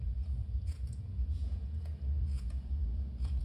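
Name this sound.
cardboard cutting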